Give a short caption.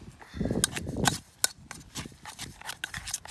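A metal spork scraping and clicking against the inside of a metal camping pot as stiff pizza dough is stirred, in a quick irregular run of clicks and scrapes.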